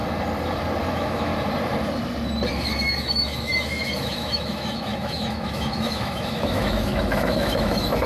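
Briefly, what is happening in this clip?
Heavy diesel earthmoving machinery working.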